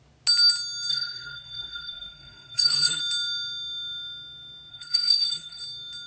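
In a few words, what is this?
altar bell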